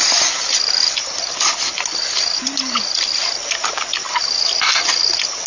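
Insects chirping steadily at two high pitches, one continuous and one in short repeated bursts, with scattered sharp clicks and crackles as charred skin and flesh are picked off a fish grilled in a split-bamboo clamp.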